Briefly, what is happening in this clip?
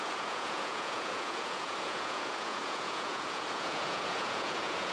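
Rushing water of a forest stream and waterfall, a steady hiss.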